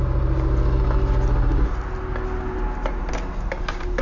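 Rubber-sheathed power cord being handled and coiled, with light rustling and a few sharp clicks and taps of the cord against the plastic foot pedal and mat, over a steady low hum.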